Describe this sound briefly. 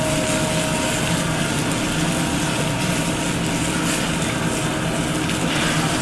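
Steady roar of a commercial gas range's open burners and kitchen ventilation, with chicken and red onion sizzling in a sauté pan.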